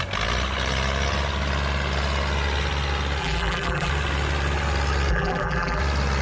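Massey Ferguson 185 tractor's four-cylinder diesel engine running loud and steady under heavy load as it strains to pull a trailer of rice sacks up a muddy bank, struggling to make the climb. A few short knocks come just before the engine note settles in.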